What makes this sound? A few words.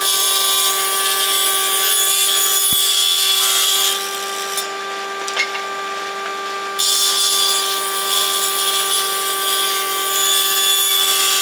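table saw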